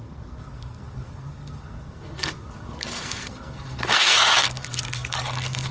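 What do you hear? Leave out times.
Paper fast-food packaging crinkling and rustling as it is handled.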